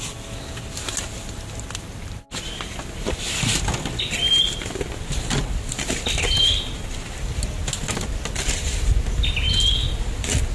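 Freshly picked fruit and vegetables being set down and shifted on woven bamboo trays, making light knocks and rustles. A bird gives a short chirp four times, every two to three seconds.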